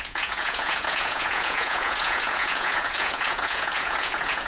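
Audience applauding, many pairs of hands clapping together in a dense, steady patter.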